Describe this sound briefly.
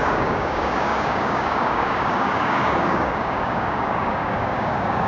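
Motorway traffic passing.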